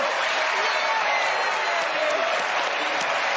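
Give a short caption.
Studio audience applauding steadily, with voices calling out over the clapping.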